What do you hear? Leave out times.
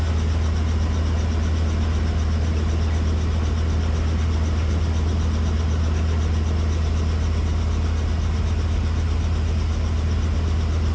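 Helicopter running, its rotor and engine making a steady low hum that does not change.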